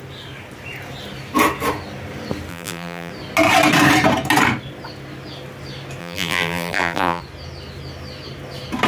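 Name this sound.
spoon and plate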